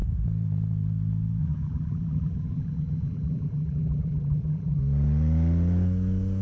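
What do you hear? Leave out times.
Yamaha Tracer 900 GT's three-cylinder engine with an Akrapovic exhaust, recorded on the bike while riding, pulling through the gears.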